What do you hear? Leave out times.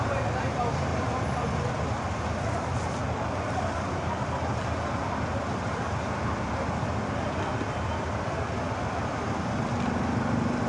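Steady street traffic noise with indistinct voices in the background.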